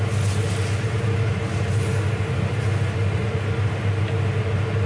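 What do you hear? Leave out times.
Steady low rumble of a kitchen, with a steady hum on top, while a pan cooks on a gas hob.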